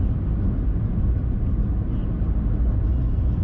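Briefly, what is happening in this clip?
Steady, loud low rumble of a moving vehicle, with even noise above it and no break.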